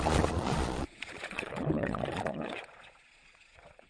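Water sloshing and splashing, loud for about three seconds, with a short dip about a second in, then falling to a low hiss.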